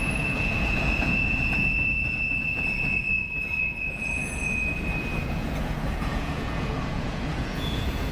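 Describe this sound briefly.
Freight cars of a long freight train rolling past, with no locomotive in the sound: a steady low rumble of wheels on rail.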